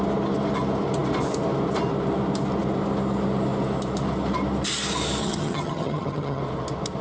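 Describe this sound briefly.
Union Pacific diesel yard locomotives rolling past, their engines drumming steadily with many sharp clicks of wheels on rail, fading as they move away.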